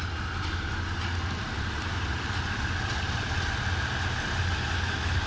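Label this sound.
diesel train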